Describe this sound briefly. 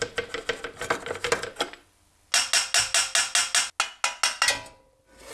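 The rusted crank handle of a vintage cast-iron rotary cheese grater is twisted back and forth on its seized shaft, with metal scraping and grinding.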